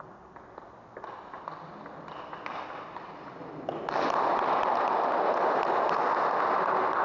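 Table tennis rally, the ball clicking off the bats and table, then spectators clapping as the point ends, starting about three and a half seconds in and the loudest sound here.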